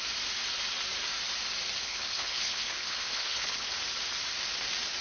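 Raw bacon strips sizzling on a hot Blackstone steel flat-top griddle as more strips are laid down: a steady, even high hiss of frying fat.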